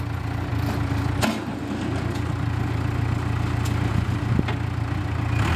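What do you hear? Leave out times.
Case 4-390 four-cylinder diesel of a Case 580 Super K backhoe running steadily while the hydraulics lower the outriggers and work the backhoe boom; the engine note dips and recovers several times as the hydraulics load it, with a few sharp clunks from the working machine.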